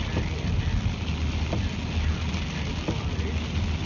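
Car cabin noise while driving on a wet road in the rain: a steady low drone of engine and tyres under an even hiss of spray, with a faint short sound repeating about every second and a half.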